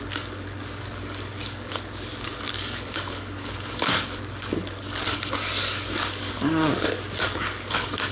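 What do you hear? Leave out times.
Box-set packaging being opened and handled: intermittent crinkling and tearing of wrapping, with scattered sharp rustles.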